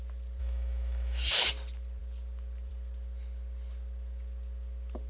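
One short, sharp burst of breath from a person close to the microphone, about one and a half seconds in, over a low, steady electrical hum.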